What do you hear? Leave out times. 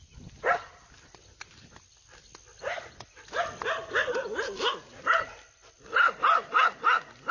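Dogs barking: a few scattered barks.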